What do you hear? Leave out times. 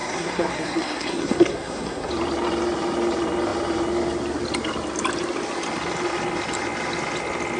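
Refrigerator door water dispenser running water into a drinking glass, a steady flow over a constant hum.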